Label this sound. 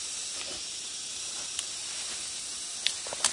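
insects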